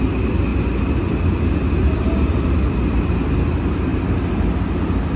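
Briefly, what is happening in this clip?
Inside a Tokyo Metro 17000 series subway car slowing into a station.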